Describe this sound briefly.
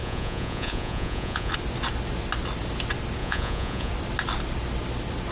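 Irregular small clicks and taps of fingers handling the small parts of a Philco shadow tuning meter.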